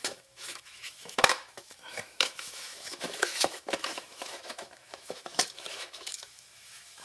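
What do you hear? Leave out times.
Headphones being pulled out of their fitted packaging tray: irregular plastic and cardboard rustling and clicking.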